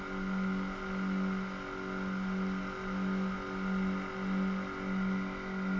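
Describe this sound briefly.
Outboard motor of an open boat running steadily at speed, a continuous drone with a regular throb, over the rush of water and wind.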